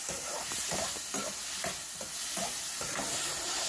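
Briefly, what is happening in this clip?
Onions, peppers and olives sizzling in oil in a caldero while a metal spoon stirs them, with a steady hiss and repeated irregular scrapes and clinks of the spoon against the pot.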